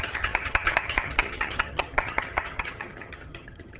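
Small audience applauding, many separate hand claps that thin out and fade away near the end.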